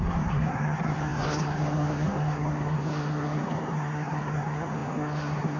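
A faint, steady low drone of a distant motor over quiet outdoor background noise.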